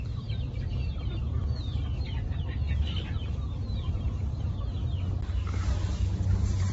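Chickens calling: many quick, short, falling chirps like chicks peeping, over a low steady rumble. A hiss rises near the end.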